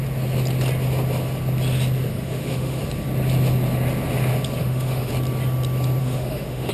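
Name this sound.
engine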